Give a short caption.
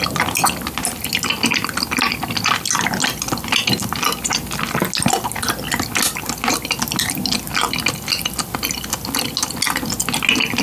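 Close-miked wet chewing of soft, chewy tapioca pearls, a dense run of small sticky clicks, mixed with a spoon stirring and scooping through milk tea in a glass bowl.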